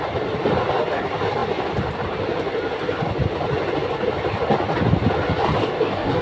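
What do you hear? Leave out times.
Moving train heard from inside the carriage: a steady running rumble with irregular knocks and clacks of the wheels over the track.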